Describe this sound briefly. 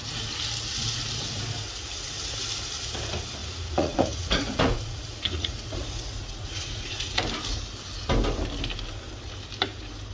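Cooked dal hitting a hot clay pot of sautéed greens and sizzling.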